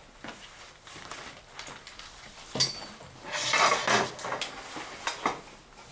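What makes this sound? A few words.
chair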